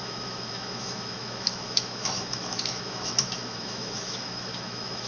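A few faint, scattered clicks of computer keyboard keys, about five of them between one and a half and three and a half seconds in, over a steady electrical hum and a thin high whine.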